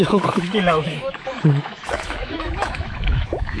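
People talking in the shallows, then a low rumbling noise with small clicks from about halfway in, as they turn over a rock in shallow water.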